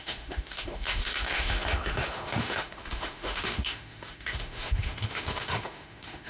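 Cardboard box and packing material rustling, scraping and crinkling as hands dig into a tightly packed shipping box, with a quick run of irregular clicks and crackles.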